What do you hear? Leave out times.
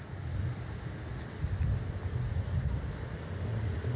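Road traffic: motor vehicles running on the road.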